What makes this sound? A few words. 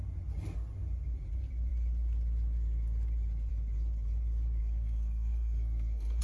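truck engine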